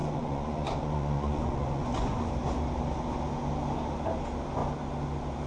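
A steady low mechanical hum with a few faint clicks.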